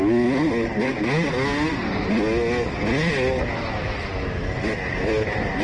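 Honda CR250 two-stroke dirt bike engine revving up and dropping back over and over as the rider works the throttle along the trail, with wind rushing over the microphone.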